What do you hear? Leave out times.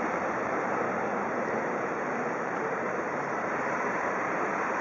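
Steady rushing noise: wind on the microphone mixed with the distant running of an approaching Trensurb electric multiple unit.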